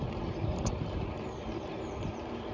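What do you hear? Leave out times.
Bicycle rolling along a tarmac cycle path: steady tyre and road noise with a low hum.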